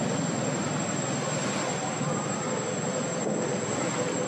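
Steady high-pitched insect chorus, a single held tone over a hiss, with one short knock about three and a half seconds in.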